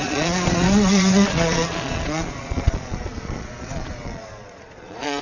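Motocross dirt bike engine heard from on board the moving bike, its revs rising and falling. It is loudest a second or two in and eases off toward the end, then revs up sharply just before the end.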